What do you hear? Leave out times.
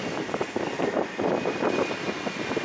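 ScotRail Class 385 electric multiple unit passing close by, its wheels clattering over the rail joints in repeated clusters as each bogie goes over, with a steady high whine underneath.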